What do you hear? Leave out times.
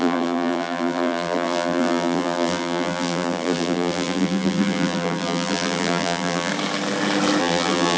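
Light helicopter approaching.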